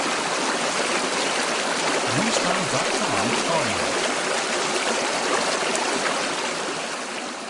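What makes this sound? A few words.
running water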